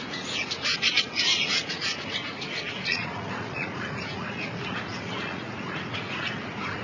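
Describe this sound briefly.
Weaver birds chattering.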